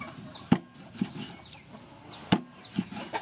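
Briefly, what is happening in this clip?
Heavy cleaver chopping through a whole fish onto a wooden chopping board.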